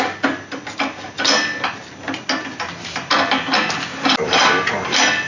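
Plastic sausage tube and metal collar ring being fitted by hand onto a meat grinder's head: a run of clicks, knocks and clatter.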